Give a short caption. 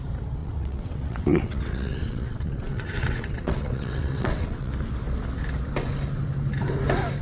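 Bicycle in motion: a steady low rumble.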